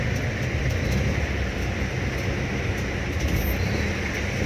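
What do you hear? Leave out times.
Jeepney's engine and road noise as heard from inside the passenger cabin while riding: a steady low rumble with a hiss of wind and tyres, rising and falling a little with speed.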